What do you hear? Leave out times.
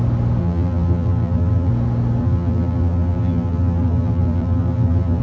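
Cessna 172's single piston engine and propeller running steadily in flight, heard inside the cabin as an even low hum with a haze of wind and airframe noise.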